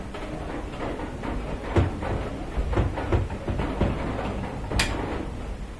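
A few faint, sharp clicks over quiet room hiss; the sharpest comes about five seconds in.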